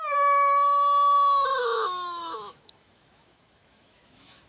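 Rooster crowing once, loud and close: a long held note that drops in pitch in its last second, about two and a half seconds in all.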